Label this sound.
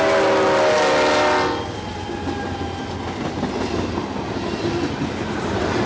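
train horn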